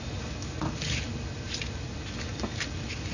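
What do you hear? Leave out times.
Irregular light taps and clicks of papers and craft tools being handled and set down on a tabletop, about a dozen in all, several coming in quick pairs or triplets.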